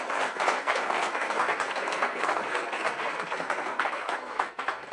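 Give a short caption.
Applause from a room of about twenty people, a dense patter of many hands clapping at once, greeting an election result.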